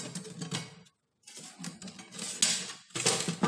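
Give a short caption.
Glass cutter scoring a polished black granite slab.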